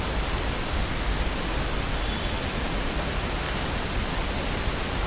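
Steady hiss with a low hum underneath: the recording's background noise, with no distinct sound events.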